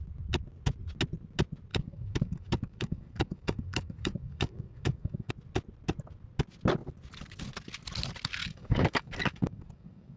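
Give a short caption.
Small metal parts being handled on a battery pack.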